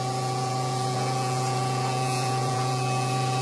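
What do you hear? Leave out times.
Steady hum of a woodworking machine running.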